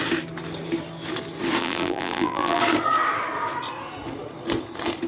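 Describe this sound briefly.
A hand crushing crisp fried corn flakes (makka poha) against a stainless steel bowl, grinding them to a coarse powder: dry, irregular crunching and scraping of the flakes on the metal.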